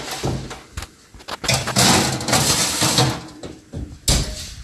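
An electric range's oven being loaded: the door opens and a metal sheet pan with a wire cooling rack slides in with a noisy scrape, loudest about two to three seconds in. The oven door then shuts with a thump a little after four seconds in.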